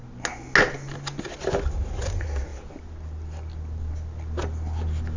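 Blow-moulded plastic tool case of a brake caliper tool set being handled and opened: its latches and lid click and knock, with one loud sharp click about half a second in and fainter clicks after, over a low steady hum.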